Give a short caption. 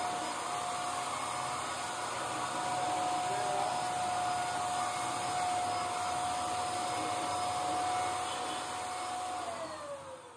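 Handheld electric paint spray gun running while spraying paint.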